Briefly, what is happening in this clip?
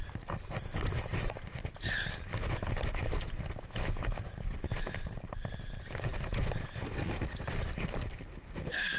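Wind buffeting the action camera's microphone over the rumble of the boat and water, with the clicking of a Shimano Ocea Jigger conventional reel being cranked while fighting a fish.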